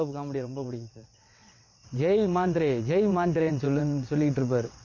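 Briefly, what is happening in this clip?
A man talking in Tamil over a steady high-pitched drone of insects.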